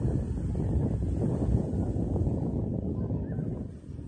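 Wind buffeting the microphone in a loud, rough low rumble, over waves breaking on the shore. The rumble drops away suddenly at the very end.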